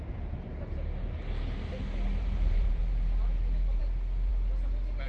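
City bus driving past close by over a steady low rumble of street traffic, its noise swelling about one and a half seconds in and easing off.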